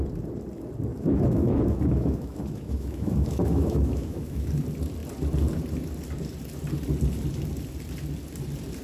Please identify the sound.
Sound effects > Natural elements and explosions
THUN-Samsung Galaxy Smartphone, CU Rolls, Rumbles Nicholas Judy TDC
Thunder rolls and rumbles.
Phone-recording, roll, rumble, thunder